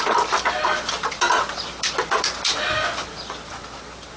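Chickens clucking in short bursts, mixed with a few sharp clicks and clinks of utensils against a plastic bucket; the sounds thin out near the end.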